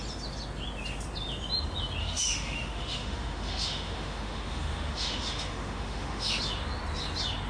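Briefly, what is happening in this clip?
Small birds chirping outside: many short, quick high chirps one after another, over a steady low hum.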